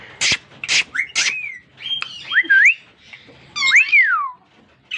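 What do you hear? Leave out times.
Aviary parakeets (plum-headed and Indian ringneck) calling over and over, with a mix of sweeping whistles that rise and fall and harsh squawks.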